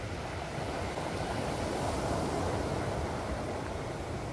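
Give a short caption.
Sea waves at high tide breaking and washing up a pebble beach.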